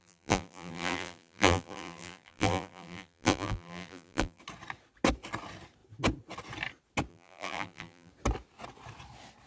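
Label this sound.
digging tool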